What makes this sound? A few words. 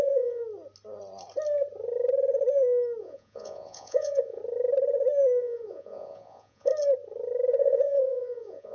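dove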